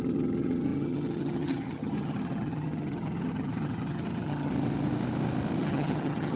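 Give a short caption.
V-twin cruiser motorcycle engine, a Victory Vegas 8-Ball, pulling hard under acceleration.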